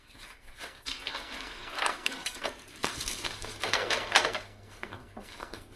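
A clicking, rattling clatter lasting a few seconds, loudest twice in the middle, from a strand door curtain swinging as someone walks through it carrying a lidded pot, with footsteps.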